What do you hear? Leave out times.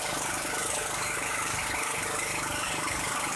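A motor running steadily and loudly, with no change in pitch or level.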